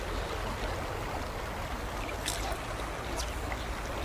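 River water flowing, a steady even rush.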